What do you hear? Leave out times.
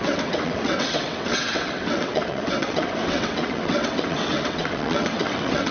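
Vintage horizontal stationary oil engines running, a steady, dense clatter of valve gear, fuel pump and moving parts.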